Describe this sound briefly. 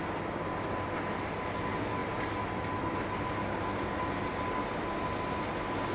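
Container freight wagons rolling past with the clickety-clack of their wheels over the rail joints.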